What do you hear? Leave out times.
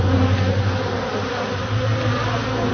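Honeybees buzzing at a busy hive entrance: a continuous drone of many wings.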